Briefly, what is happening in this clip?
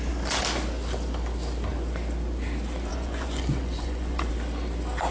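A quiet room with a low steady hum and a few faint, short clicks and taps: plastic slime tubs and their lids being handled on a wooden table, with slime being picked up.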